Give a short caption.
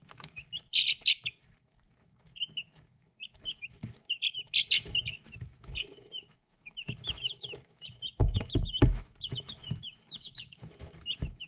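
Three-week-old chicks peeping in short, high chirps again and again as they peck at feed in a ceramic dish, with small tapping and rustling underneath.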